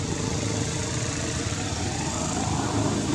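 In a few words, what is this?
vehicle engine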